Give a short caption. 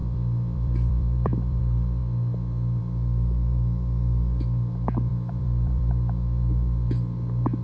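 Steady low electrical hum picked up underwater in a swimming pool, with a slight throb and faint scattered clicks.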